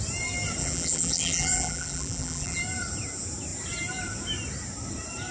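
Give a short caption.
Birds chirping and calling, a mix of many short repeated calls, faint over a steady high-pitched insect drone.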